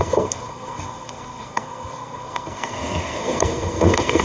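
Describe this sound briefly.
Laundry being loaded into the drum of a Siemens IQ1430 front-loading washing machine: irregular rustling of fabric and light knocks and clicks, coming in short clusters.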